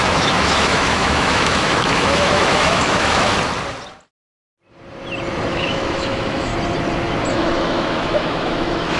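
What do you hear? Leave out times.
Steady outdoor noise of flowing floodwater and wind, in three takes split by two brief drops to silence.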